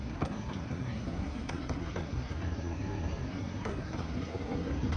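Continuous automatic dough divider and rounder running, a steady mechanical clatter with a low hum and sharp clicks every second or so.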